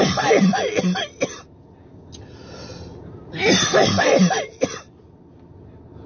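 A man coughing hard in two fits, the second starting about three and a half seconds in, with throat-clearing rasps between the coughs.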